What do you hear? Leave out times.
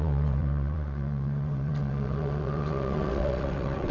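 A heavy truck's diesel engine running with a steady low drone as it passes on the road.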